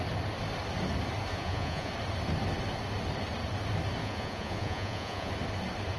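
Sapporo city streetcar running along the line, heard from inside the car: a steady rumble of wheels and motor.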